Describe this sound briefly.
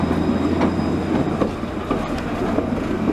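Low-floor electric tram passing close by at low speed.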